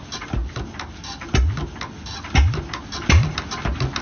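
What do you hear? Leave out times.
1942 Witte 6 HP KD diesel engine on a cold start attempt without starting aids: a fast, steady mechanical clatter.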